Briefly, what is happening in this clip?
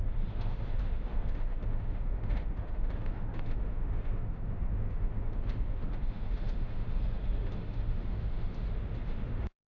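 Steady road noise of a vehicle travelling at highway speed, heard from inside: a loud low rumble of tyres, engine and wind.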